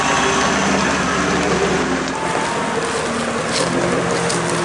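Off-road buggy's engine running, louder for a moment about two seconds in.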